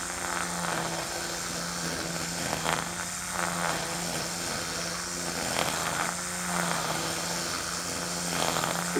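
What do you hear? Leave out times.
Ryobi 40V battery string trimmer running steadily at speed, its spinning line humming, with short irregular swishes as it cuts through tall centipede grass.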